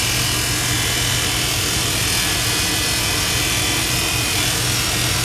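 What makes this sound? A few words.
hair clippers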